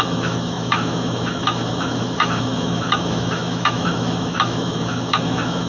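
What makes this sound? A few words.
clock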